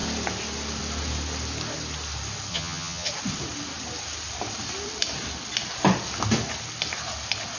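Onion, garlic and tomato sizzling in oil in a wok while a wooden spatula stirs and scrapes them, sautéing until the tomatoes soften. Sharp taps and scrapes of the spatula against the pan come through over the hiss, more of them in the second half. A low hum stops about two seconds in.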